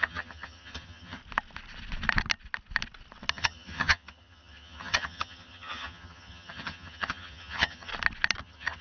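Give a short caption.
Mountain bike ridden over a rough forest dirt trail: tyres rolling over dirt and leaf litter, with frequent irregular rattles and knocks from the bike over bumps.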